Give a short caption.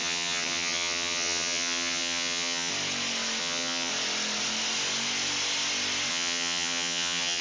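Garden tractor engine running at high revs while pulling a weight-transfer sled, loud and steady.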